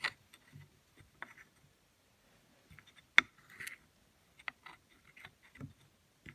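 Light scattered clicks and taps of metal carburetor plates and parts being handled and fitted together on a Tillotson HD carburetor, with one sharper click about three and a half seconds in.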